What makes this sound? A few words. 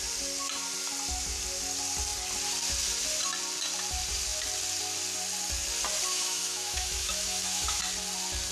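frying chicken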